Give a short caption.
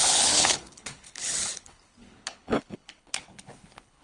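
Cordless drill-driver driving screws into an MDF board to fasten castors.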